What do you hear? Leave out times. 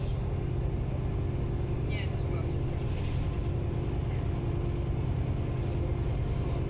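Inside a moving Solaris Urbino 12 III city bus: its Cummins ISB6.7 six-cylinder diesel and ZF EcoLife six-speed automatic gearbox running with a steady low drone, over road noise.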